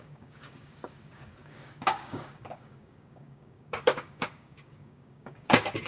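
A few light knocks and clatters of small objects being handled and set down on a desk. There is one about two seconds in, three quick ones a little past the middle, and a short cluster near the end.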